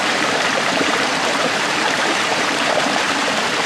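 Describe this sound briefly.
Shallow stream spilling over a small rocky step: a steady, even rush of running water.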